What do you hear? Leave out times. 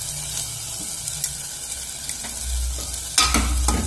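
Metal ladle stirring chana dal into sizzling tomato masala in a pressure cooker: a steady sizzle with a few sharp clinks of the ladle against the pot.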